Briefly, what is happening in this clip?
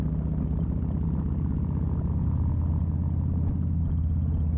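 Harley-Davidson V-twin motorcycle engine running steadily while riding on the road, heard from the bike with some wind noise.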